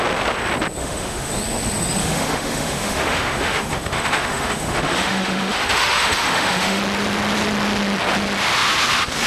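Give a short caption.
Strong gusty wind buffeting the onboard microphone of a DJI F550 Flamewheel hexacopter, over the hum of its motors and propellers, which wavers up and down in pitch.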